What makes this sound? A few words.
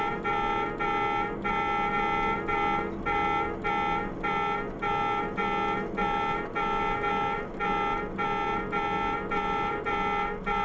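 horn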